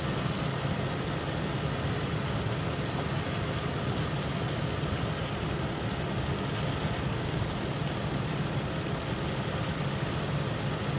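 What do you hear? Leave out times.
Yanmar YH6115 rice combine harvester working through the crop: its diesel engine and harvesting machinery make a steady low drone over a wide, even noise.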